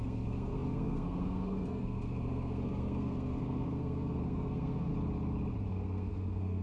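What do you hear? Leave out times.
1968 Dodge Charger's 383 V8 and exhaust heard from inside the car while driving: it cruises steadily.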